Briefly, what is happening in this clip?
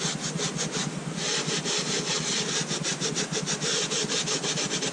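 Quick back-and-forth rubbing strokes by hand on a rusty tin box lid.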